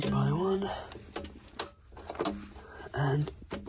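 Miniature circuit breakers on a domestic consumer unit being switched off one by one: about four sharp plastic clicks a second or so apart. The circuits are being isolated so that a tripped RCD can be reset.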